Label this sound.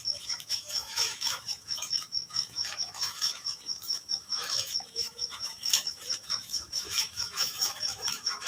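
cricket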